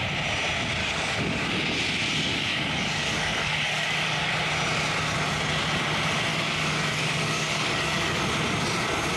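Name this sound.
jet engine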